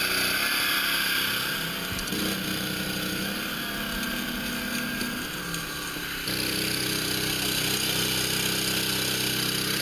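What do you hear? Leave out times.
Engine on an electric-fishing boat running steadily.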